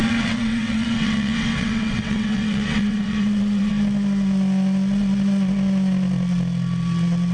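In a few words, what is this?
motorcycle engine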